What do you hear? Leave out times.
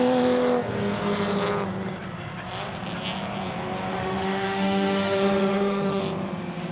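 Four-cylinder engines of Hyundai Excel race cars revving as they drive past on the track, the engine note rising under acceleration.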